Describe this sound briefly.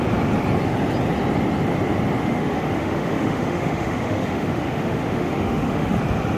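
Steady beach ambience: the low, even rumble of surf at the shoreline with wind noise on the microphone.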